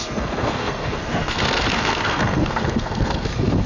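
A coffin dragged on a rope over packed snow, a continuous scraping crunch that grows louder about one and a half seconds in.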